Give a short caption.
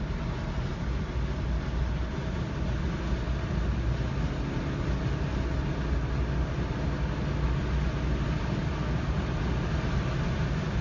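Car engine and road noise heard from inside the cabin while driving at speed: a steady low rumble, with the engine note shifting a little now and then.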